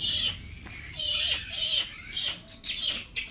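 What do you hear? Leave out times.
A troop of Japanese macaques giving short, high-pitched squeals and shrieks.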